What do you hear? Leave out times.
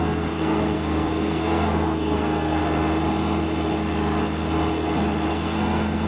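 Snowmobile engine running steadily while riding.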